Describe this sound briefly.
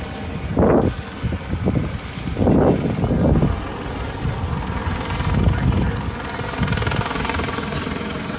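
Helicopter flying overhead.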